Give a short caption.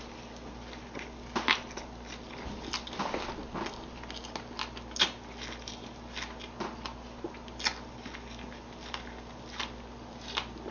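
A person biting and chewing a McDonald's McChicken sandwich fast.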